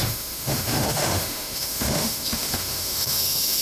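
A few soft knocks and rubbing sounds as a cup is handled, then about three seconds in a steady fizzing hiss starts and grows as vinegar is poured onto baking soda in a clay model volcano.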